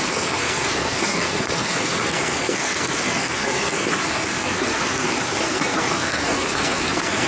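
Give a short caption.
Steady rain falling on wet ground and puddles.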